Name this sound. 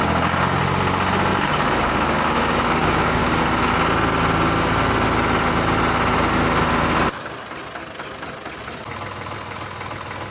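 engine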